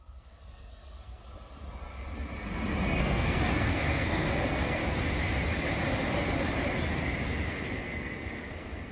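E4 series Max double-decker Shinkansen passing through the station at speed: a rush of air and wheel noise that swells about one and a half to two and a half seconds in, stays loud for several seconds, then fades as the train goes. A steady high whine runs through it.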